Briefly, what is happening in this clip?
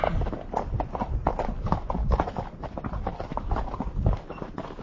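A saddle horse walking on a dirt and gravel track, its hooves clopping in an uneven walking rhythm.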